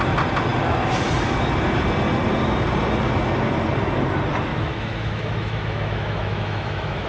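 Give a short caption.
Tractor engine running steadily.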